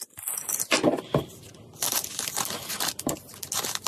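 Clear plastic sticker sleeve crinkling and rustling as paper stickers are slid into it and handled, in two irregular bursts with a brief lull between.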